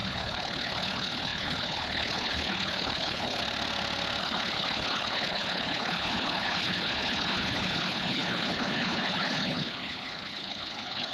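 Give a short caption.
Massey Ferguson tractor diesel engines running as they push earth with a front blade.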